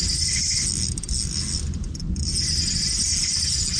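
Light spinning reel whirring as a fish is reeled in, with short pauses in the cranking, over a low steady rumble.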